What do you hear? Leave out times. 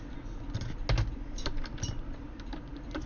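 Computer keyboard being typed on.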